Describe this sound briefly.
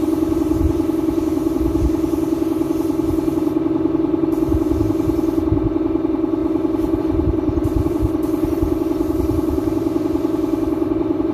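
Air compressor running with a steady hum.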